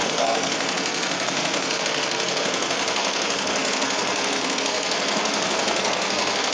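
Commercial embroidery machine running, a loud, fast, steady mechanical clatter of needles stitching, which cuts off abruptly about six and a half seconds in.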